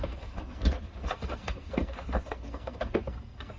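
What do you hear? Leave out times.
Boer goat kids milling about on a raised slatted wooden pen floor: irregular hoof knocks and shuffling on the boards, with a few brief low animal sounds.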